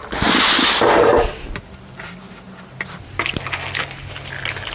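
Hands handling a board game box and its cards: a rustling, sliding burst in the first second and a half, then quieter, with a few light clicks.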